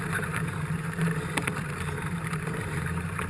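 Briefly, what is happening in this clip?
Steady low rumble of a mountain bike rolling along, with wind on the action camera's microphone.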